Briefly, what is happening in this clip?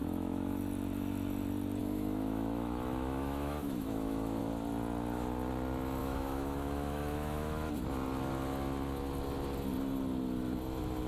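Yamaha WR155R's single-cylinder four-stroke engine running under way. Its pitch climbs as the throttle opens and drops back, several times over.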